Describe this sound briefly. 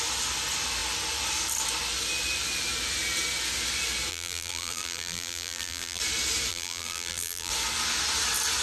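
Small electric motors of motorised K'NEX toy rides and coaster lifts running together as a steady whir, with a few light plastic clicks scattered through.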